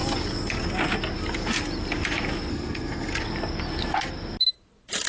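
Footsteps knocking on loose wooden boardwalk planks, over a steady high insect buzz. The sound cuts off suddenly about four and a half seconds in, then a camera shutter click comes near the end.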